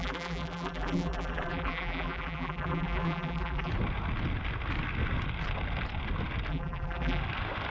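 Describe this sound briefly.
Heavy rain falling on open sea water and pattering on a surfski's deck, mixed with the splash of paddle strokes.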